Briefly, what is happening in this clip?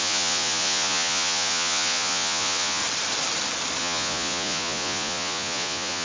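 Waterfall pouring down a rock cliff and splashing onto the beach.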